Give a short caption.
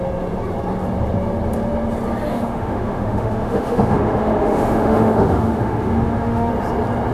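Hankyu 1000 series train running, heard from inside the passenger car.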